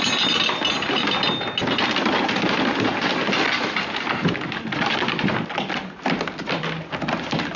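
Sheep hooves clattering on a wooden slatted floor and knocking against the pen rails as a crowded mob shuffles through a race: a dense, continuous jumble of small knocks and scrapes.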